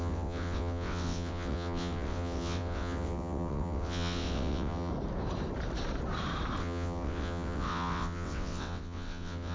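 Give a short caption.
Mountain bike riding fast down a dry dirt trail: wind buffeting the camera microphone, with tyre noise and the rattle of the bike over the ground.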